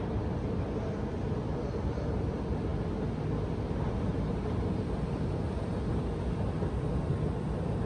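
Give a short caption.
Steady low rumble of underground metro station ambience, with a faint steady hum running under it.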